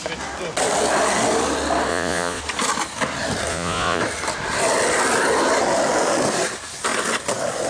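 Skateboard wheels rolling over rough concrete: a steady gritty rumble that runs for about two seconds, stops, then comes back for another two. A few sharp knocks follow near the end.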